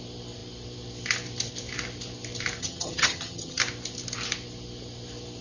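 A conure clambering up a window frame: a run of about a dozen faint, dry scratches and clicks from its grip on the frame, starting about a second in and lasting about three seconds.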